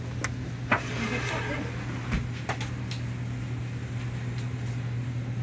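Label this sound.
plastic container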